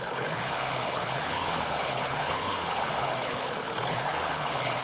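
Lada Samara's four-cylinder engine idling at really low revs, its pitch rising and falling slightly a few times. It runs without knocking or clanking after a dishwashing-liquid flush and fresh oil, and the owner finds it less rough.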